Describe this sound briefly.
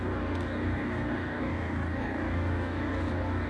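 Yamaha Kodiak 700 ATV's single-cylinder engine idling steadily while stationary.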